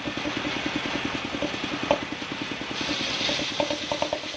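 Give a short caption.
An engine-driven circular saw bench runs steadily with a fast, even engine pulse. Its blade rips a bayur log lengthwise.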